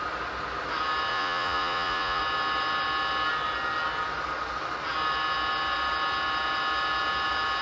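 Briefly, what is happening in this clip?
HO scale model diesel locomotive's sound-decoder air horn sounding a chord of several notes in two long blasts.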